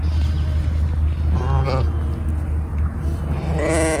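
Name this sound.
sheep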